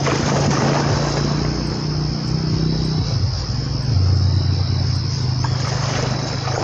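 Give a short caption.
Legs wading through shallow river water, splashing in several bursts, over a steady high-pitched insect chorus.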